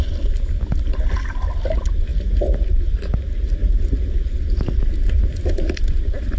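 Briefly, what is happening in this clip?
Underwater reef ambience.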